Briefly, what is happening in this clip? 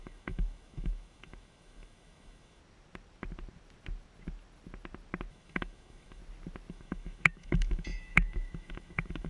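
Horse cantering on grass, its hoofbeats picked up by a helmet-mounted GoPro as a run of uneven thuds over low wind rumble.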